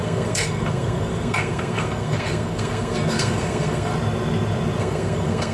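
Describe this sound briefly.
Fu yung hai omelette frying in oil in a pan over a gas burner: a steady frying sound over a constant low hum.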